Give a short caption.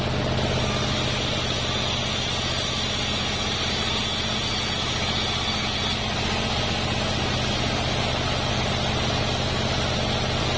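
Band sawmill running steadily, its machine hum constant under the noise of the blade ripping lengthwise through a durian wood beam.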